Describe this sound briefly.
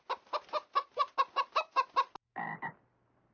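A run of farm animal calls.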